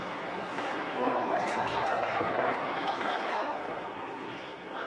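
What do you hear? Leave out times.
Echoing voices in an indoor ice rink during a hockey game, with several sharp knocks of sticks and puck against the ice and boards.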